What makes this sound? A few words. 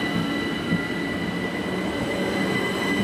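train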